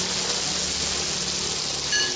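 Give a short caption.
Climbing perch (betok) fish sizzling in a hot non-stick pan over a high gas flame, glazed with sweet soy sauce.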